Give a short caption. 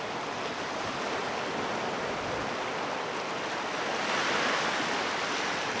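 Sea surf washing over a rocky shore.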